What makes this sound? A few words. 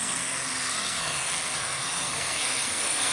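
pulling tractor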